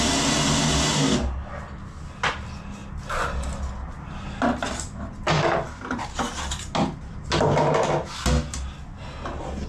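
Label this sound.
drill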